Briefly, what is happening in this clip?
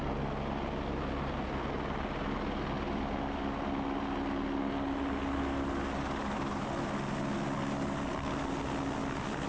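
Helicopter running close by.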